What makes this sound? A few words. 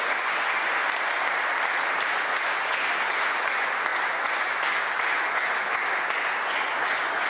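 audience applause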